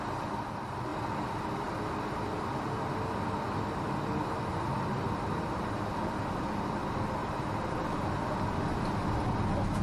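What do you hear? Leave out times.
Airbus A380 engines at takeoff power, heard inside the cabin during the takeoff roll.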